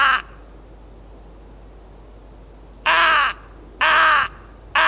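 Hand-blown Nordik crow call, a plastic mouth call with a double-ended reed, giving relaxed, slightly raspy caws imitating a hooded or carrion crow. One caw ends just at the start, then three half-second caws follow about a second apart from about three seconds in, each dropping a little in pitch at its end.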